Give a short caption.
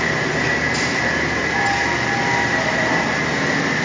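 Steady indoor ventilation hum with a constant high whine running through it, and a couple of faint clicks.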